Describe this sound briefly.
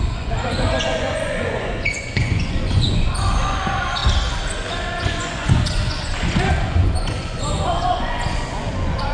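Indoor volleyball play in a large sports hall: the ball is struck with sharp smacks, there are short high squeaks of sneakers on the hardwood court, and players call out to each other without clear words.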